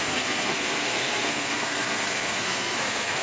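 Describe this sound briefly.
Copper and aluminium radiator recycling line running: the shredding machine and conveyor give a steady, even mechanical noise.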